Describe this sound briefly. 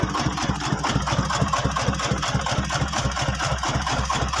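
Engine of a homemade Cambodian farm truck running steadily at a low, even speed, with a regular pulse of firing strokes and no revving.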